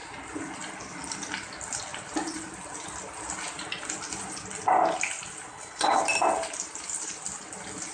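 Egg and gram-flour pakoras deep-frying in hot oil, a steady crackling sizzle. A metal spoon clatters against the pan about four and a half seconds in and again, with a brief ringing, a second later.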